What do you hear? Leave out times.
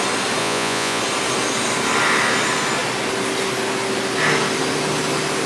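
CNC milling machine cutting bevel-gear teeth with a small end mill: a steady spindle whine on one constant tone over a noise bed.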